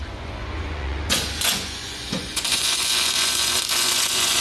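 MIG welder arc crackling on steel rectangular tubing: two short strikes about one and a half seconds in, then a steady crackle lasting about three seconds.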